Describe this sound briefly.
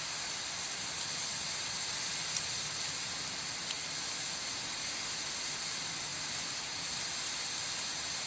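Campfire of glowing embers and a burning log, hissing softly with a few faint crackles.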